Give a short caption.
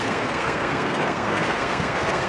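Steady, even rush of wind buffeting a helmet camera's microphone on a motorcycle moving at highway speed.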